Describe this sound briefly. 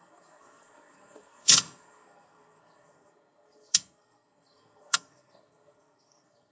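Tower crane cab while the crane slews.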